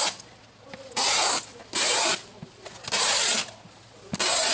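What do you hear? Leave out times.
Packing tape run off a handheld tape dispenser in about eight short, loud ripping strokes, sealing the lid of a styrofoam box.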